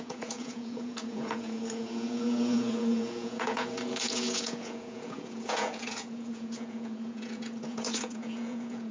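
Handling sounds on a cutting mat: a handful of brief rustles and taps as sheets of paper and sandpaper and a steel ruler are laid down, the loudest about three and a half seconds in, over a faint steady hum.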